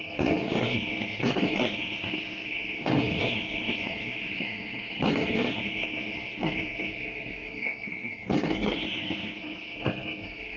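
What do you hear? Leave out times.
Daytime fireworks display: whistling shells, their whistles falling in pitch and overlapping one another, cut through by sharp bangs.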